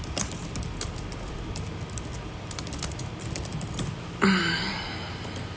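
Typing on a laptop keyboard: a run of quick, irregular key clicks for about four seconds. About four and a half seconds in comes one louder, short rustling sound that fades within a second.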